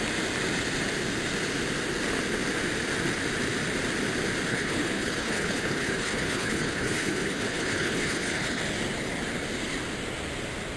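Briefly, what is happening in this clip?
Steady rush of a swollen waterfall, muddy whitewater pouring through a narrow rock gorge.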